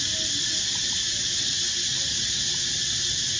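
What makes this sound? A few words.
insects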